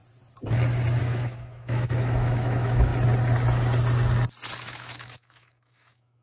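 Pot of water at a rolling boil on an induction hob: dense bubbling over a steady low hum, lasting about four seconds. Near the end comes a short rustle of a plastic bread bag.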